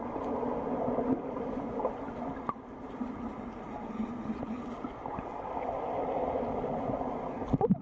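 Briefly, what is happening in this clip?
Muffled droning and humming recorded with the camera underwater: a person's voice through the water, the noise she makes as fish nibble at her hand.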